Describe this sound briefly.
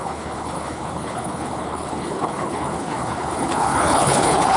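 Heavy diesel trucks passing on a highway.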